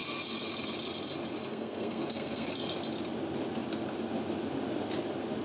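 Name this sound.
popcorn kernels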